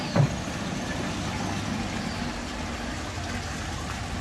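Steady rush of water pouring and splashing into a stingray breeding pond from inflow streams. A short downward-sliding sound comes about half a second in.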